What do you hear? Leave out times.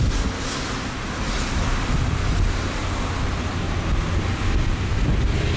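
Heavy wind rushing over the microphone, with a faint low drone from the four turboprop engines of an approaching C-130A Hercules.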